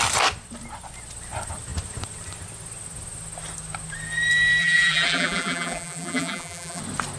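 Beagle whining once about halfway through, a high drawn-out call of about a second and a half. It follows a few sharp clicks on the concrete near the start, with a low steady hum underneath from midway on.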